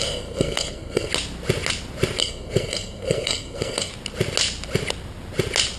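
G&P M4 airsoft electric gun, upgraded, firing single shots on semi-auto: about a dozen sharp clicks, roughly two a second.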